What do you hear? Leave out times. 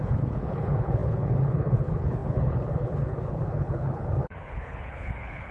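Jet airliner climbing out after takeoff, its engines a loud, steady low rumble.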